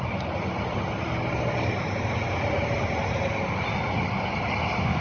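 Steady road and engine noise of a car driving, a constant low rumble without change.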